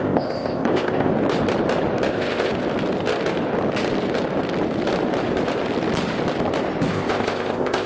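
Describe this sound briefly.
Fireworks and firecrackers going off in many places across a city at once. The result is a loud, unbroken din of overlapping bangs and crackling, with many sharp cracks standing out.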